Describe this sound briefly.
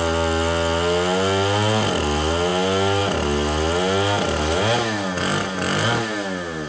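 Stihl 090 two-stroke chainsaw in a chainsaw mill, running at full throttle as it rips lengthwise through an elm log.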